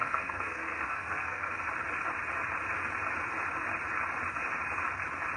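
Steady hiss of static-like noise with a faint low hum underneath, unchanging throughout.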